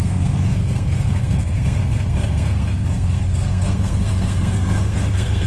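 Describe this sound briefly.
1968 Dodge Charger R/T's 426 Hemi V8 idling steadily through its exhaust.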